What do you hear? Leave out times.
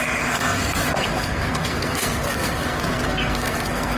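Steady hum of a vertical textile baler's hydraulic power unit running.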